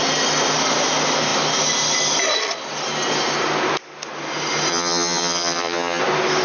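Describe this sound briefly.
Forrest Model 480i horizontal band saw running with a steady motor hum while its blade slices through a large block of foam, a loud dense hiss that drops out briefly a few times.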